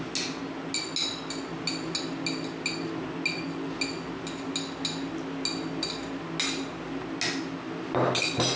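Metal spoon tapping and scraping against a plate, knocking steamed pumpkin pieces off it into a chopper bowl: a run of sharp clinks, about three a second. A louder clatter comes near the end as the plate is moved.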